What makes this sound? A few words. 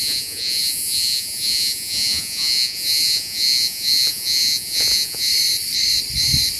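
cicada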